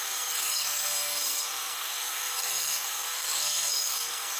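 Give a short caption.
Angle grinder sharpening the edge of a steel lawn mower blade: after a few light handling clicks.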